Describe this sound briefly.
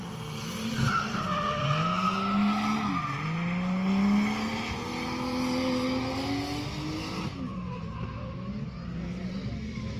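Drift cars sliding through a hairpin: engines revving up and down in repeated swells with each throttle blip and shift, over tires squealing and skidding.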